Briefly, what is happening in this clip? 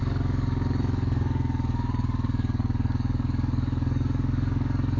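An engine running steadily.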